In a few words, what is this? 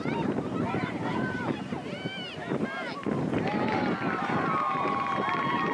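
crowd voices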